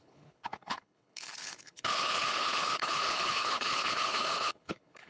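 An electric shaved-ice machine running for about three seconds from midway, grinding a block of ice into flakes with a steady noisy whir. Before it come light crackling and rustling sounds of plastic snack packets.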